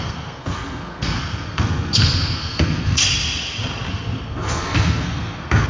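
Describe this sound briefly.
A basketball dribbled hard on a hardwood gym floor, many quick bounces in irregular runs, echoing in the hall, with short sneaker squeaks on the court between them.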